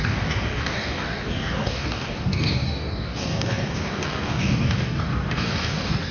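Badminton play on a wooden gym floor: court shoes squeaking in many short chirps and rackets hitting shuttlecocks with sharp clicks.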